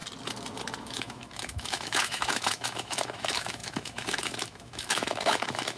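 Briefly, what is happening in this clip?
Foil wrapper of a 2022 USA Baseball Stars and Stripes card pack crinkling as it is worked open by hand.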